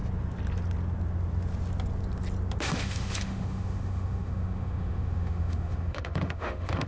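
Water lapping and splashing against a camera at the surface, in brief wet bursts once about two and a half seconds in and several times near the end, over a steady low hum.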